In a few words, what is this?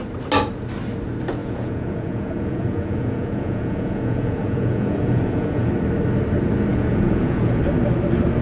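dishes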